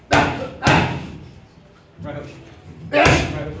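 Punches landing on leather focus mitts: two loud smacks about half a second apart near the start, a lighter hit a little after two seconds in, and another loud smack past three seconds in, each ringing briefly in the gym.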